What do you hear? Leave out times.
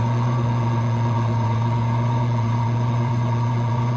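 Small bench lathe's electric motor running with a steady hum as it spins a brass rifle case in its chuck for neck turning.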